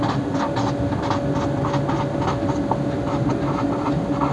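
A marker pen writing on a whiteboard: a quick run of short scratchy strokes as words are written out. A faint steady hum sits underneath.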